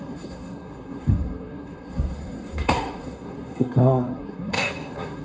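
Glassware being handled on a countertop: a few soft knocks, then two sharp glass clinks with a short ring, about two and a half and four and a half seconds in.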